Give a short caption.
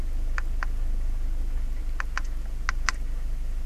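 Buttons of a handheld MaxiScan MS309 OBD-II code reader clicking as it is scrolled through its readiness screens and menus: about a dozen short, sharp clicks, mostly in pairs, over a steady low hum.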